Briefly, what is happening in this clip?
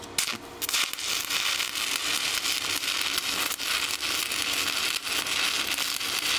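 Stick-welding arc from an HTP Inverarc 160 PLUS inverter welder on high-strength steel: a few short crackles as the rod is struck.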